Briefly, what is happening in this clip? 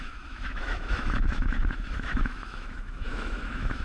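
Snowboard riding down a packed, groomed slope: the board sliding and its edges scraping over the snow, with wind buffeting the microphone.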